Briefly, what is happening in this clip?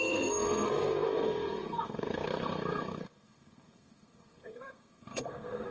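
Trail motorcycle engines running and revving unevenly as riders work along a dirt track.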